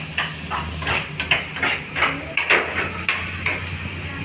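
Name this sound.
spoon stirring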